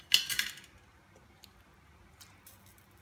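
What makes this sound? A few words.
cookware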